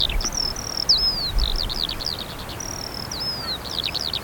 Where radar was developed during WWII.